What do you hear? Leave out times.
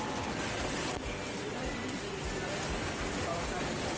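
Steady rain falling, an even hiss of many drops.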